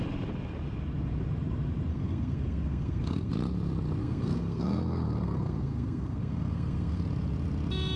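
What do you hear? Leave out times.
A procession of motorcycles riding past, their engines running and revving.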